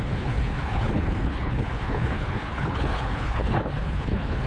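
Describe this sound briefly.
Steady wind noise rushing over the microphone of a camera on a racing bicycle moving at about 30 km/h in a peloton, mixed with the rumble of tyres on the road.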